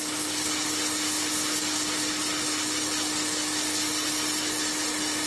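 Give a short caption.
Hot air rework station blowing a steady hiss of air onto the chip, with a faint steady hum underneath.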